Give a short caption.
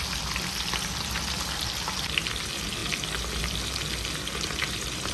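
Food frying in a pan of hot oil: a steady sizzling hiss with many small crackles and pops.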